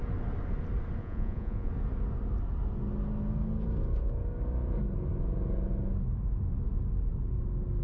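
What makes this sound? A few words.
car engine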